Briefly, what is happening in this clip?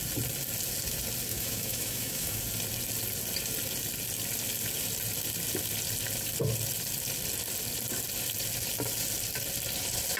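Cubes of pressed tofu sizzling steadily as they fry in oil in a nonstick pot, with no spattering pops, because the tofu was pressed dry.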